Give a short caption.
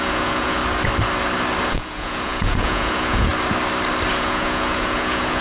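Scattered sharp clicks and knocks, about eight in all.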